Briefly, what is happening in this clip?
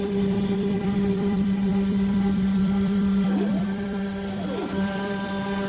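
Small CNC mill running at an increased feedrate.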